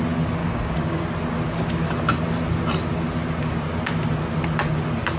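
Clear plastic planner dividers being handled on a small metal ring binder: a handful of light, sharp clicks and taps of plastic against plastic and the rings, most of them in the second half, over a steady low hum.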